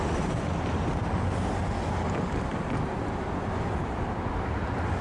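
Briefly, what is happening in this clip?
A train moving away along the track: the steady drone of its EMD SD40-2 diesel locomotive working ahead, with the rumble of wheels on rail.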